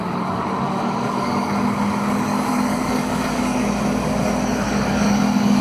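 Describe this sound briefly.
Red diesel multiple unit passing close by.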